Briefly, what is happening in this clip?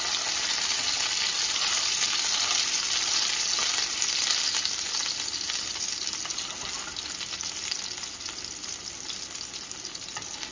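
Beef-mince chapli kebabs sizzling as they shallow-fry in a little oil in a frying pan.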